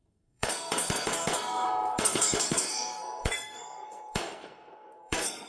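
Rapid handgun fire at steel plate targets: quick strings of shots, each hit clanging, with the steel ringing on between strings. First comes a string of about six shots, then about five, two single shots, a string of about seven, and two more near the end.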